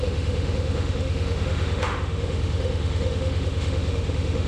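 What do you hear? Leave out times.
Grove crane's Onan propane engine idling steadily. A few brief knocks are heard over it.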